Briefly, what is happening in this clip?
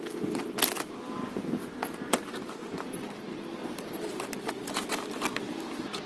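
Fluted plastic (coroplast) kayak sheets being folded and pressed flat into a wooden frame.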